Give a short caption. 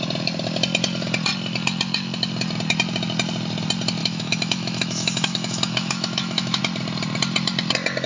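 Large Stihl two-stroke chainsaw at full throttle cutting through a mahogany log.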